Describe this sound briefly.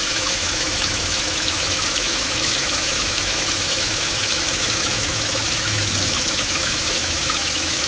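Small stream of water spilling over a low concrete weir and splashing steadily into a shallow pool below.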